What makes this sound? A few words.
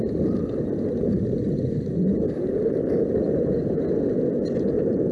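wind and water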